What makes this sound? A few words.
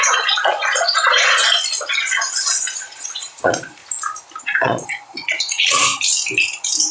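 frying pan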